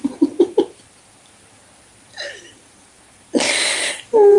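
Short bursts of giggling, then a sharp breathy exhale about three and a half seconds in, and a voice humming one held note near the end.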